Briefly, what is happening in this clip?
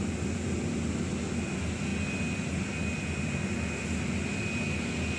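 Steady engine and road noise inside a city bus cabin as it drives.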